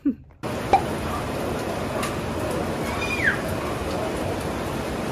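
Heavy rain falling steadily, starting abruptly about half a second in. Near the middle, a brief high sound slides down in pitch above the rain.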